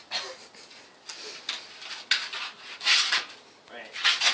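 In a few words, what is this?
skateboard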